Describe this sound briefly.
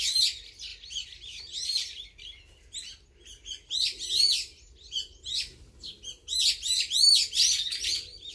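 Brown-eared bulbuls calling.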